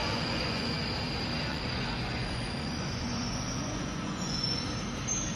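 London Underground 1995 stock tube train braking into the platform, its wheels rumbling loudly and a high whine falling in pitch as it slows to a stop.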